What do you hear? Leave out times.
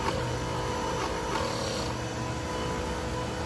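Dremel rotary tool running steadily as its bit grinds through boat fiberglass, with a shop vacuum drawing away the dust at the cut.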